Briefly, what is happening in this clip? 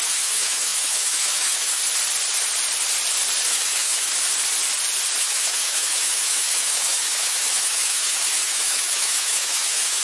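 Steady, loud hiss of slipstream rushing over an outside-mounted camera's microphone on the cowling of a TL-Sting light aircraft in flight, wind noise with no engine or propeller tone standing out.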